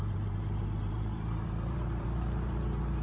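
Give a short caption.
Zlin 142's Walter M337 inverted six-cylinder engine and propeller running steadily as the aircraft taxis, a loud low drone.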